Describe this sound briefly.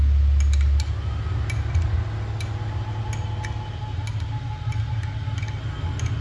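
Ratchet wrench clicking in scattered single ticks as it works on the engine.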